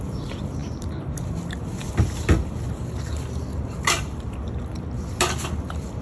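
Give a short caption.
A stray cat eating close to the microphone: a few scattered soft clicks and crunches.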